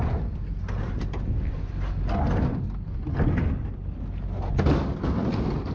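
A sheet-metal clothes dryer being shoved across a steel diamond-plate truck bed and off the tailgate: metal scraping and banging several times, the loudest clank about four and a half seconds in, over a steady low hum.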